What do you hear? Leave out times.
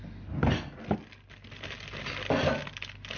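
Paper pancake-mix bag being handled and pulled open by hand, crinkling and crackling.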